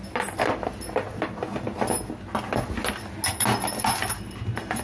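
A run of irregular sharp clinks and knocks, a dozen or so, of plates being handled while a cake is flipped from one plate onto another.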